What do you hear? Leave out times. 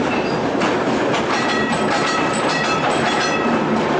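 Rail car rolling along track, with wheels clacking over the rail joints.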